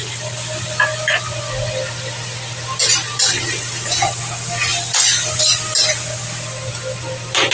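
A spatula scraping and knocking against a metal wok in a string of sharp, uneven strokes as chicken, potatoes and vegetables are stirred, over a steady quiet sizzle of the food frying.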